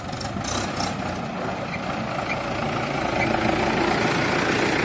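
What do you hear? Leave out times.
Mahindra 585 DI tractor's four-cylinder diesel engine running under load as it hauls a fully loaded trolley.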